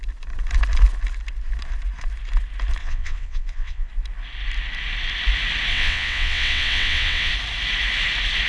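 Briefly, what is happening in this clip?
Wind buffeting the microphone of a helmet-mounted camera during a snowboard descent, with a constant low rumble.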